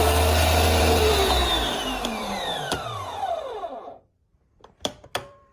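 Karcher K1700 Cube electric pressure washer motor and pump switching on with a low hum and running for about a second and a half. It then shuts itself off and spins down with a falling whine over the next few seconds as the hose fills and the system comes up to pressure. Two sharp clicks follow near the end.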